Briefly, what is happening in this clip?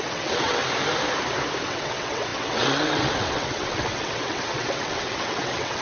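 Steady rush of a nearby stream.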